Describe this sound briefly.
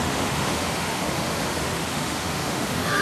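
Ocean surf breaking on a rocky, sandy shore.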